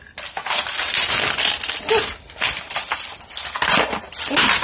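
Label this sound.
paper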